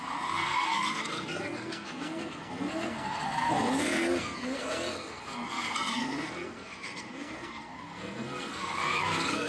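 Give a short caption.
Cars doing donuts: engines revving up and down over and over, with tyres skidding and screeching as the cars spin.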